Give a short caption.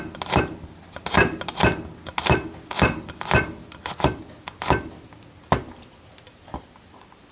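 Knife chopping on a cutting board: a few single cuts.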